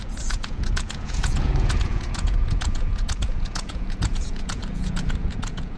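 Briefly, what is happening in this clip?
Hooves of a male water buffalo clopping rapidly on asphalt as it trots pulling a cart, over a steady low rumble.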